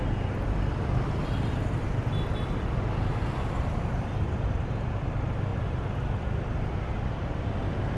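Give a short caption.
Steady rumble of a vehicle moving through city street traffic, engine and road noise holding even throughout.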